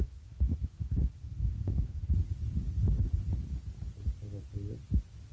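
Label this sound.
handling noise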